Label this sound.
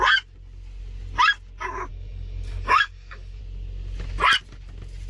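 dog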